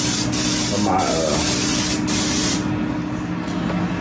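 Aerosol olive oil cooking spray hissing into a frying pan in several bursts with brief breaks, stopping just under three seconds in.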